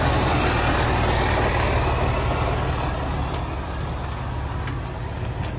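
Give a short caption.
Heavy truck engine running.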